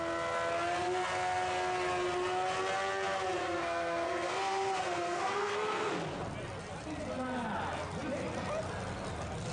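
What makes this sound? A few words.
race car engine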